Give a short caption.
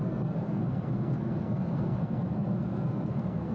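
Steady cabin noise inside a Boeing 777-200 airliner in flight: a constant low drone of engines and rushing air that does not change.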